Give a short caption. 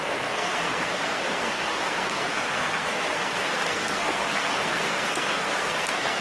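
Running creek water, a steady even rushing.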